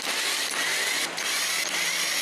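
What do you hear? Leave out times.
Ryobi cordless driver running in short bursts with brief pauses, backing out the camshaft bearing cap bolts on an aluminium cylinder head.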